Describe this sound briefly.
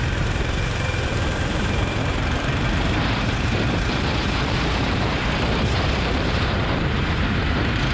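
Go-kart engine running at speed, heard from the driver's seat and mixed with rushing wind noise on the microphone.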